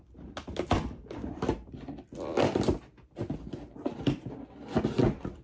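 Cardboard door of a wine advent calendar being pushed in, torn open and handled: a run of irregular knocks, crinkles and rustles, loudest about half a second in, near the middle and near the end.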